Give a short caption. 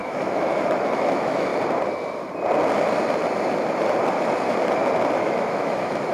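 Airflow rushing over the microphone of a paraglider in flight, a steady noise that dips briefly a few times, with a variometer's short beeps at shifting pitch over it, the sign of climbing in a thermal.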